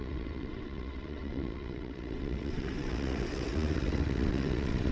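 Motorcycle riding through a ford: a steady low engine and wind rumble, joined about two and a half seconds in by a rising hiss of water spray thrown up by the front wheel.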